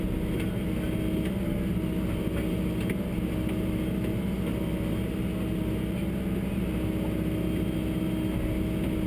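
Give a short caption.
John Deere 75D excavator's diesel engine running steadily while the arm and bucket are worked, heard from inside the operator's cab.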